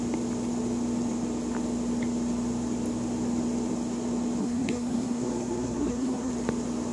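Steady room background: a constant electrical or mechanical hum with an even hiss. A few faint light clicks, one a little louder about six and a half seconds in.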